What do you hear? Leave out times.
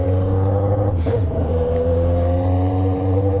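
Yamaha XJ6's 600 cc inline-four running through a 3-inch straight-pipe 4-into-1 exhaust while being ridden. The note rises and falls with the throttle and breaks briefly at a few gear changes.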